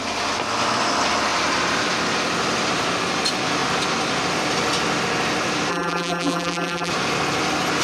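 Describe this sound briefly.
Farm tractor engine running steadily beside a grain wagon.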